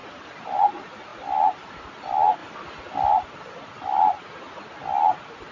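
An animal calling: six short, rough notes at one pitch, repeated about once a second.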